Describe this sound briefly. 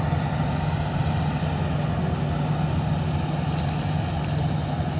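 Kartar 4000 combine harvester running steadily under load as it cuts wheat while climbing a mound: a continuous engine and machinery drone.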